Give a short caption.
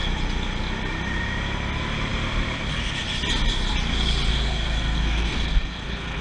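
Go-kart running at speed, heard from on board, its motor note rising and falling through the corners.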